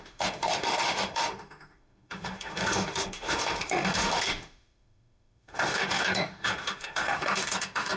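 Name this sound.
toolbox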